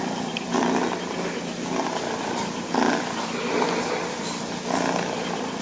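Eight-week-old tabby kitten purring, the sound swelling and easing about once a second.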